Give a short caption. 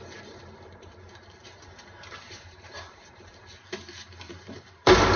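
Film soundtrack played through a home-theatre system with a subwoofer.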